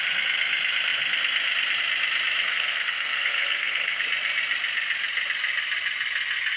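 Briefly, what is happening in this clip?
Diesel engine sound from the sound chip in a Gauge 1 Märklin Köf model locomotive, played through its small onboard speaker. It runs with a fast, even pulse and fades slowly as the locomotive pulls its wagons away.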